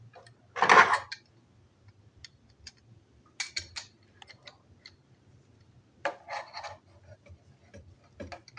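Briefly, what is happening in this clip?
Small toy train engine parts being handled and fitted together on a tabletop: scattered clicks, taps and short rattles of the pieces.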